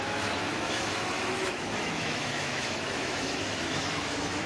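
Engines of several small hatchback stock cars racing round the oval, revving together in a steady mixed drone with pitches that rise and fall as they accelerate and ease off.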